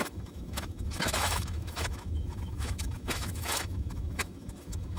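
Scattered light clicks and brief rustles of hands and pliers handling thin electrical wires, over a low steady hum.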